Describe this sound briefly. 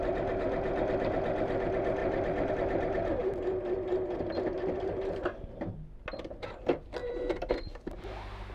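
Electric sewing machine stitching around a heart appliqué through fabric and fusible foam.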